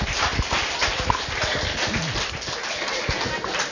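Audience applauding, a dense patter of irregular hand claps at the close of a talk.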